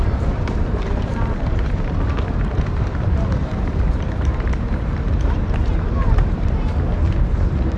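Footsteps of someone walking on stone paving, over a steady low rumble on the microphone, with passers-by talking indistinctly in the background.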